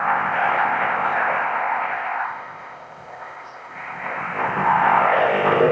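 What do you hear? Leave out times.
Saab JAS 39 Gripen fighter jet's engine noise during a high-g display turn.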